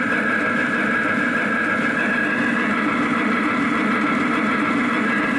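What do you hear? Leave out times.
Lionel Pennsylvania CC2 0-8-8-0 steam switcher model's onboard sound system playing steady standing-idle steam sounds: an even hiss and rumble with no chuffing.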